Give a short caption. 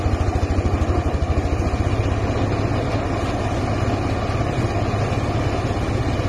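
Engine-driven portable rice thresher running steadily while threshing rice stalks, a constant low engine hum that does not change pace.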